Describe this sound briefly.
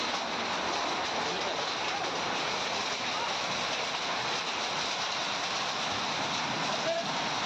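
Heavy rain and hail pelting down in a hailstorm: a dense, steady hiss of falling water and ice that does not let up.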